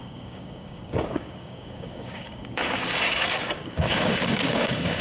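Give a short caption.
A sharp knock.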